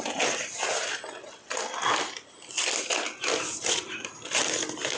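Paper and plastic packaging crinkling and rustling as it is handled and pulled out of a torn shipping mailer, in irregular bursts.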